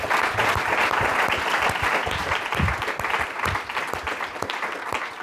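Audience applauding, a dense patter of clapping with single louder claps from people close by standing out, easing off slightly toward the end.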